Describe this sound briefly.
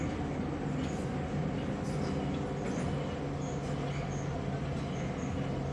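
Inside an 81-717.5M metro car running through the tunnel: a steady traction-motor hum over rumbling wheel and rail noise, with scattered sharp clicks.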